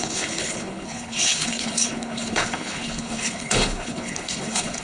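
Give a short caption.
Kitchen handling sounds: dried kombu crackling and clattering as it is handled.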